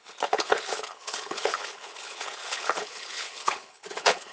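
A gas valve and metal pipe fittings being handled: a run of irregular clinks and knocks, with one sharp knock the loudest, a little before the end.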